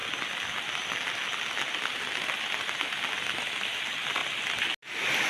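Heavy rain falling, a steady hiss. The sound breaks off for an instant about four and a half seconds in and comes back slightly louder.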